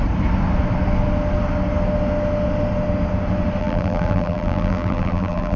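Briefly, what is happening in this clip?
Jet engines of a twin-engine airliner at takeoff power, a steady noise with a steady hum and a steady whine running throughout.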